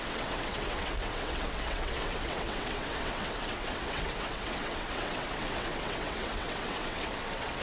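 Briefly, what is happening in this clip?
Steady rain falling, a dense crackling patter of drops over a constant hiss.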